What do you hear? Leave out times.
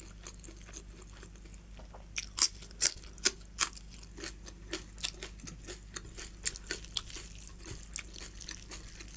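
Close-miked chewing and crunching of food, with sharp wet mouth clicks and smacks scattered through, heavier bursts of crunching several times.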